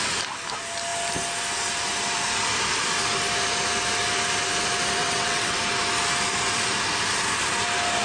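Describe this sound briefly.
Vacuum cleaner running: a steady rush of air with a steady whine, its brush nozzle drawn over a cat's fur.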